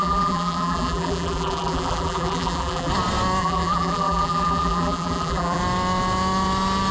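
Honda CR125 two-stroke single-cylinder shifter kart engine at high revs, heard onboard, its pitch climbing as it pulls through the gears. About half a second in, the steady note breaks up into a rough noise for about two seconds. It then climbs again, with a quick upshift near the end.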